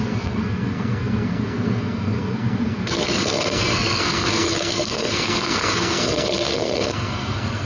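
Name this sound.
hand mixer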